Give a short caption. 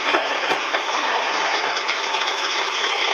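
Snowmobile engine running under way, its pitch rising several times as the throttle is opened, over a steady rushing noise.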